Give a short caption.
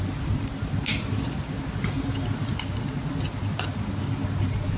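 Light clicks and taps of small plastic and metal phone parts being handled and pressed together, a smartphone LCD screen assembly and its metal plate.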